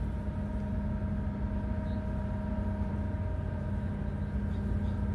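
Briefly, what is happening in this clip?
Car ferry's engines running steadily.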